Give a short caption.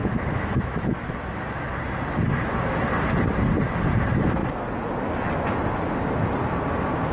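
City street traffic noise: cars running and passing on the road.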